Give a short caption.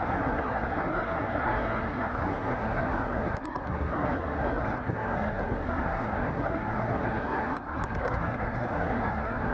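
Steady road and wind noise of a car driving at highway speed, heard from inside the cabin.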